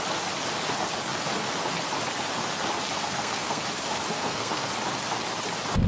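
Heavy rain pouring and splashing onto wet pavement, a steady hiss. About five and a half seconds in it cuts to the low rumble heard inside a car driving on a rain-soaked road.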